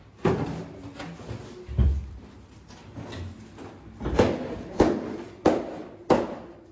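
Sharp knocks and thuds of wooden cabinet boards being struck and broken loose while a damaged kitchen cabinet is torn apart. There is a heavier thud about one and a half seconds in, and in the second half the knocks come evenly, about one every two-thirds of a second.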